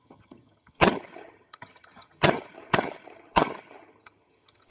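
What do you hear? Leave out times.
Five rifle shots fired at steel targets.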